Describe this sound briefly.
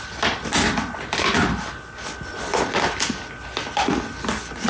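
Gold paper gift bag crinkling and rustling as a cat paws at it and pushes its head inside.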